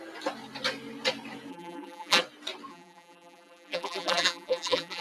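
Backhoe diesel engine running steadily while its bucket scrapes and shoves earth to backfill a grave, with sharp knocks and clatter of the bucket and stones. One loud knock comes about two seconds in, and a burst of clattering follows about four seconds in.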